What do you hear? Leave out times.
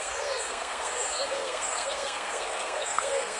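Mountain stream rushing steadily over rocks.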